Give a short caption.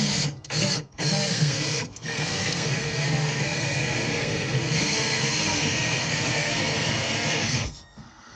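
Cordless drill-driver driving a screw through a wooden batten into a plywood wardrobe back: a few short trigger bursts.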